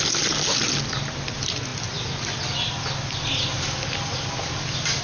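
Crispy fried frogs rustling and crackling as fingers pick through a dry pile of them, loudest in about the first second, then only a few faint clicks.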